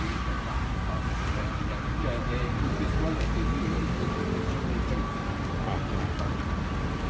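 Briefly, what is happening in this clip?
Street traffic rumbling.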